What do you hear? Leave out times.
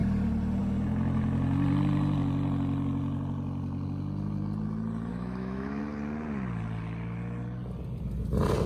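McLaren's twin-turbo V8 pulling away, revs climbing steadily.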